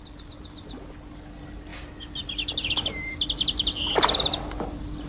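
A small songbird singing: three short, rapid trills of high repeated notes, with a faint steady hum underneath.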